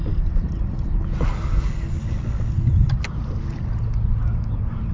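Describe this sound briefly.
Wind rumbling on the microphone and water lapping against a small fishing boat's hull, with a few sharp clicks.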